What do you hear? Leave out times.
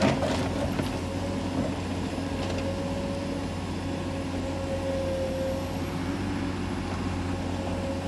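Komatsu hydraulic excavator's diesel engine running steadily under load while it digs, with a deep hum and a wavering whine.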